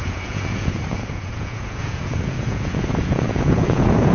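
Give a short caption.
Wind rushing over the microphone of a camera riding a seated zip line, growing steadily louder as the ride picks up speed down the cable.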